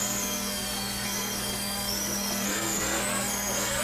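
Rally car's engine heard from inside the cabin, running hard along a straight; from about two seconds in its pitch climbs in short rising sweeps.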